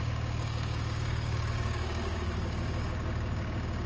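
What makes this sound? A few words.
diesel engine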